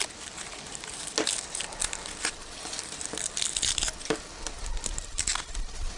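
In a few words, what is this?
food preparation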